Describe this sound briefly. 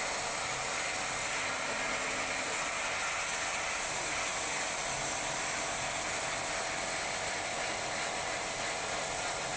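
Pressure washer spraying water onto an air-conditioner condenser coil to wash the dirt out.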